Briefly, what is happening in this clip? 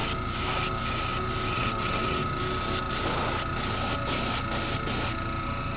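Airbrush spraying paint in short repeated bursts.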